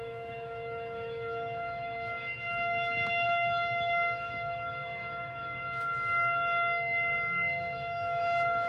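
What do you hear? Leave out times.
Outdoor tornado warning siren sounding a steady wail of several held notes.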